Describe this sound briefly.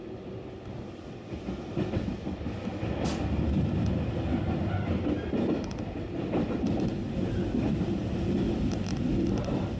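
Running noise heard inside a Kashii Line commuter train (a BEC819 battery electric unit) moving at speed.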